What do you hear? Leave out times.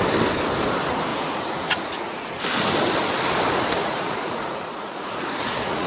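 Small sea waves breaking and washing up a sand-and-pebble beach.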